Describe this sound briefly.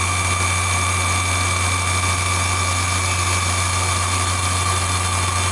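ExcelStor CT210 3.5-inch IDE hard drive spinning at 5400 rpm with a steady hum and a thin whine.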